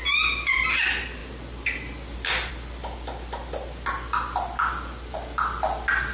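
African grey parrot making a run of short whistles and chirps, some sliding up or down in pitch. There is one sharp click about two and a half seconds in, and the chirps come in a quicker string in the second half.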